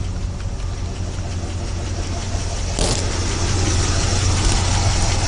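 1976 Chevy Blazer's carbureted engine idling rough, a steady low running sound that grows louder in the second half as the microphone nears the engine bay. A single sharp click a little under three seconds in.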